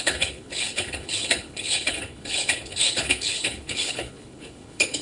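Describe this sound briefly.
Hand socket ratchet clicking as it tightens a muffler bolt on a small engine.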